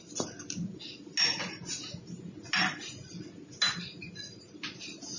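A metal spoon clinking lightly against a stainless-steel bowl, about four faint separate clinks roughly a second apart, as grated coconut is spooned onto flour.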